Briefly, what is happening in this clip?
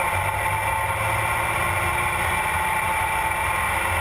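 Engine of a light modified pulling tractor idling steadily and loudly, heard close up from on board the machine, just before a pull.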